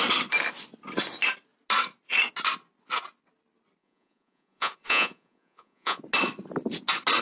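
Hand hammer striking the edge of a thin iron sheet laid over a steel angle, folding it over the angle's edge: sharp metallic clinks in quick irregular runs, with a pause of about a second and a half in the middle.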